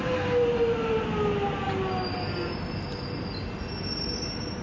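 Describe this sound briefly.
An Alstom X'trapolis 100 electric multiple unit pulls into the platform and brakes. Its drive gives several whining tones that fall in pitch together as it slows, growing louder as the cars come alongside.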